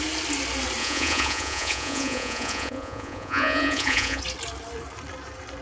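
Water poured from a bowl into a stainless steel pot of frying chicken and onions, splashing and rushing: the water is being added to start the broth. One pour stops about two and a half seconds in, and a second follows a moment later and tails off.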